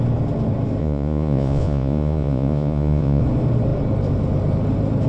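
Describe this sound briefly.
Mercedes-Benz O 530 Citaro Facelift city bus heard from inside the passenger cabin: the engine runs softly, with scattered rattles and clicks.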